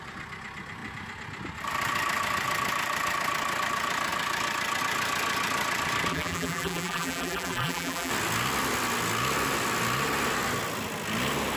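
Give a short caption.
Toyota BJ40's 3.0-litre four-cylinder diesel engine idling steadily.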